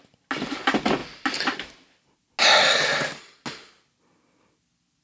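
A man's breathy, wordless thinking noises, drawn-out exhales or sighs, the loudest about two and a half seconds in.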